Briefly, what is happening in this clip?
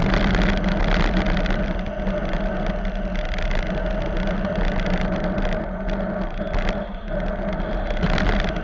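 Steady loud rush of wind and road noise picked up by a camera on a moving bicycle, with car traffic passing alongside.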